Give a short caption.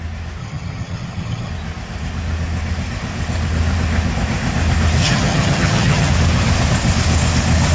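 A WDG-series diesel locomotive hauling a double-decker express approaches and passes.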